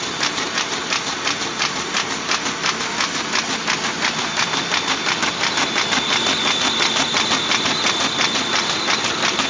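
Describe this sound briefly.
Combination buckle-and-knife paper folding machine running, sheets feeding through with a rapid, even mechanical clatter.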